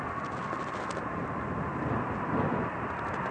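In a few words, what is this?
jet airliner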